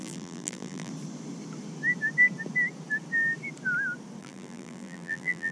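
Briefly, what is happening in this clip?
A person whistling a tune in short choppy phrases of quick notes, with pauses between phrases, over a steady low rush of water and wind.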